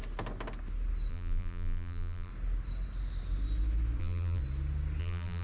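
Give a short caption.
Fishing tackle handled in a boat: scattered clicks and knocks over a steady low rumble.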